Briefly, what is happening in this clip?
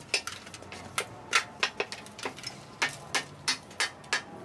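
Finishing a thermite rail weld.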